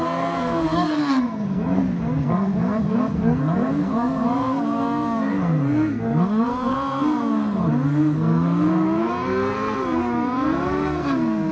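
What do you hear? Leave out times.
Two sport motorcycle engines revving up and down over and over.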